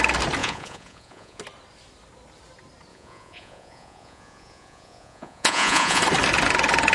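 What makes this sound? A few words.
diesel engine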